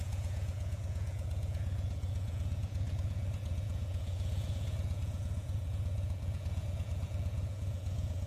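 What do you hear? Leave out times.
2007 Harley-Davidson Softail Custom's Twin Cam 96B V-twin idling steadily, with no revving.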